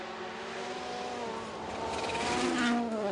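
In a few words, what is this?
rally car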